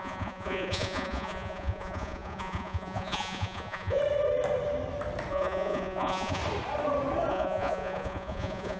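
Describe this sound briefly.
Table tennis ball clicking off paddles and the table in an irregular knock-up, with voices talking in a large hall.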